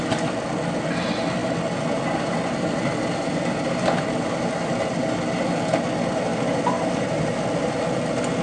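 Water at a rolling boil in a saucepan, a steady bubbling, with a few faint plops as strips of burbot are dropped in by hand.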